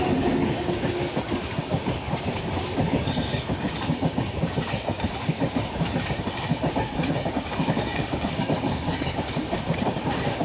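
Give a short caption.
Indian Railways express train, an electric locomotive and a long rake of passenger coaches, passing close by at speed with a steady rumble and clatter of wheels on the track.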